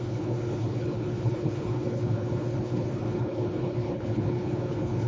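Small lathe running steadily, a constant hum, with sandpaper held against the spinning poured-resin pen blank adding a hiss.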